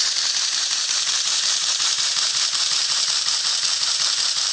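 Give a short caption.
1:12-scale model Waller horizontal steam engine running steadily on compressed air: a rapid, even mechanical rattle with a continuous air hiss.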